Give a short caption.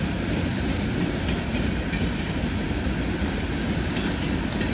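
Freight train of covered hopper cars rolling past at steady speed: a continuous low rumble of steel wheels on rail, with faint clicking as the wheels cross rail joints.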